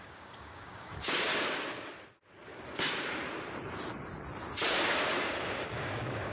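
A 500-gram aerial repeater fireworks cake firing shot after shot: four sudden bangs about one and a half to two seconds apart, each trailing off into a long rushing noise as the shells burst.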